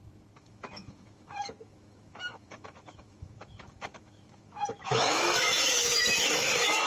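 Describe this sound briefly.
Evolution metal-cutting chop saw starting up and cutting through square steel tubing.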